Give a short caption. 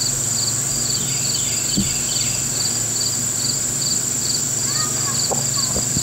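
Crickets and other insects chirping steadily.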